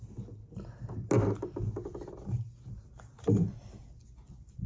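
Two sharp knocks of plastic Play-Doh toys against a wooden tabletop, about two seconds apart, with quieter rubbing and handling of dough and toys in between.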